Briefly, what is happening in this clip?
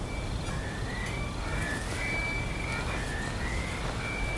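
Outdoor night ambience.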